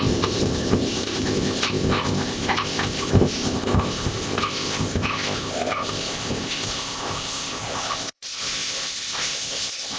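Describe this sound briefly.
Narrow-gauge steam locomotive heard from its own footplate, running with a steady rumble and hiss.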